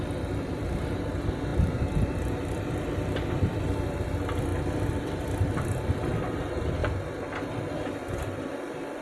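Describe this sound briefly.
Diesel engine of a JCB 3DX backhoe loader running as the backhoe swings a bucket of soil over a tractor trolley and dumps it, with the tractor's engine running alongside.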